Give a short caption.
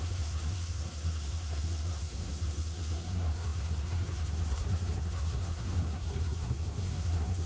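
Oil-burning Bagnall 0-4-0 saddle tank steam locomotive running, heard from its footplate as a steady low rumble with a few light clicks and knocks.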